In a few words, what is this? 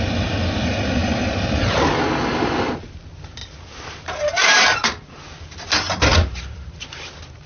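plastic wrap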